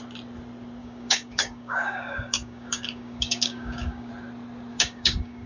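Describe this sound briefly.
Torque wrench working the connecting-rod nuts of a small-block Chevy, being torqued to 45 lb-ft: scattered sharp metallic clicks and short ratcheting rasps, over a steady low hum.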